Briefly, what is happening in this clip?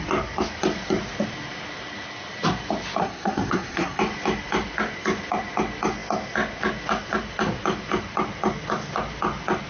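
Butcher's cleaver chopping mutton into keema on a wooden log block.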